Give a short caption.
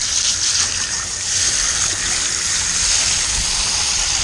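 Water spraying from a garden hose nozzle into a concrete birdbath as it is refilled: a steady hiss and splash.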